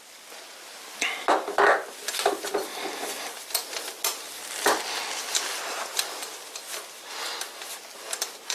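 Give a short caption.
Metal-on-metal clinks, knocks and scrapes as chucks are handled on a lathe's threaded spindle nose: a drill chuck taken off and a larger chuck screwed on by hand. The clicks come scattered throughout.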